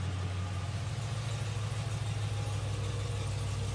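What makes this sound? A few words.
car engine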